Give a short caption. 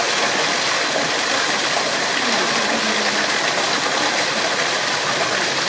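Steady rush and babble of water running over rocks in a small stream.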